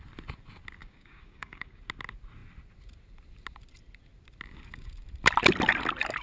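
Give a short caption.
Water sloshing and splashing around an action camera as it is dipped at the sea surface and pushed under.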